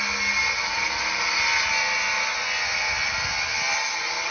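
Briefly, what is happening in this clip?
Handheld circular saw ripping lengthwise through a thick plank of keel timber, running steadily under load with the even hiss of the blade in the wood.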